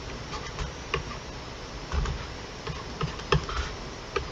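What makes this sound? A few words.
stylus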